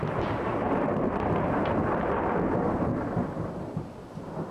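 A loud peal of thunder that swells within about half a second, rumbles deep and crackling for about three seconds, then fades away near the end, over steady rain.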